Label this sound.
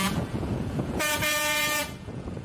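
tractor horn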